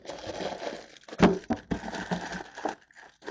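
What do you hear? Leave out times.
Plastic food wrappers crinkling and rustling as packets are rummaged through and pulled out of a plastic bin.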